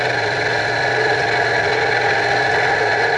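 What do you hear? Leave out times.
Wood lathe running while a parting tool cuts into the spinning wooden spindle, sizing a tenon: a steady scraping hiss over the lathe's hum.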